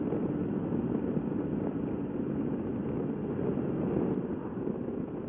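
Honda motorcycle cruising at steady speed on an open road, its engine and the rush of wind and tyres heard from a camera on the bike as an even, unbroken noise.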